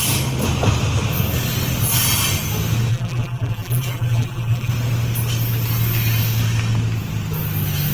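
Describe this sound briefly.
A freight train of covered hoppers rolling away from a grade crossing, with scattered high wheel squeal over a steady low engine hum.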